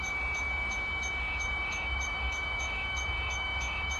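Level crossing warning alarm sounding while the barriers are down: a steady high tone with a short chirp repeating about twice a second, over a constant low rumble.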